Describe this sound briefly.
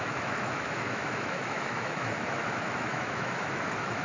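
Stream water rushing and cascading over rocks and boulders, a steady, unbroken rush.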